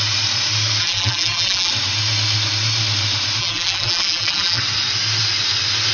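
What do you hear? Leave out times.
LEGO Power Functions XL motor driving the plastic gear train of a modified Technic 42055 bucket wheel excavator gearbox: a steady whirr with a low hum.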